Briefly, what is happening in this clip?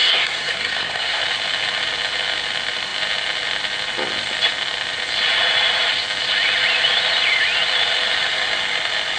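Shortwave reception from a homebuilt slug-tuned receiver with no automatic fading compensation: a distant station's signal in hiss and static.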